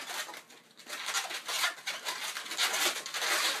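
Latex 260 twisting balloons rubbing against each other as they are twisted and woven by hand: a dense, scratchy rubbing that stops abruptly near the end.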